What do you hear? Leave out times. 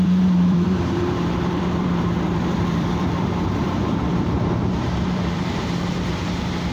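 Steady road noise inside a moving car on a rain-wet road: tyres on wet asphalt and the car running.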